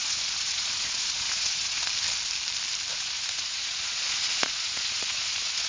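Vegetables and bratwurst chunks sizzling steadily in an oiled skillet over a campfire, with a single sharp tick about four and a half seconds in.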